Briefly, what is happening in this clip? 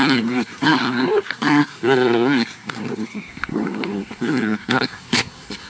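Chihuahua growling in play while tugging and wrestling with a blanket: a long run of rough, pitched growls broken by short pauses, with sharp clicks now and then.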